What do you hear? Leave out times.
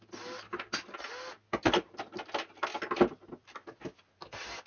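Small cordless screwdriver whirring in repeated short bursts as it backs out screws from a fan motor's housing. Metal parts clink between the bursts.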